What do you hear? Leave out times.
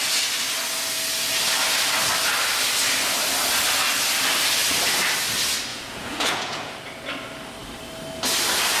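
Workshop noise.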